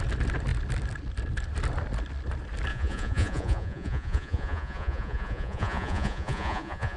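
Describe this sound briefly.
Mountain bike riding down a dirt forest trail: wind rushing over the microphone and tyres rolling on dirt and dry leaves, with frequent clicks and rattles from the bike over bumps.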